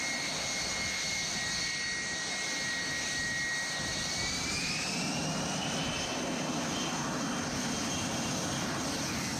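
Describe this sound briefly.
F-35B's F135 turbofan running on the deck with a high, steady turbine whine.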